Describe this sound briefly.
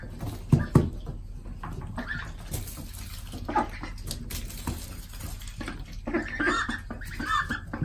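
Ducklings peeping: many short, high calls in quick strings, with brief lulls.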